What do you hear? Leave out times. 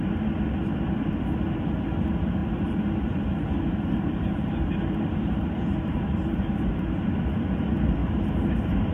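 Steady cabin noise of a Boeing 737-800 taxiing, heard over the wing: its CFM56-7B turbofans at low thrust give a low, even hum under a broad rush.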